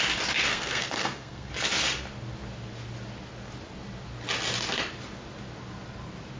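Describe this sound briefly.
A deck of playing cards being shuffled by hand, riffling in three bursts.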